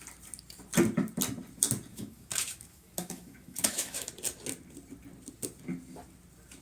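A clear plastic lid is pressed down onto a tub of slime and the tub is handled, giving a string of irregular plastic clicks and knocks. The loudest comes about a second in.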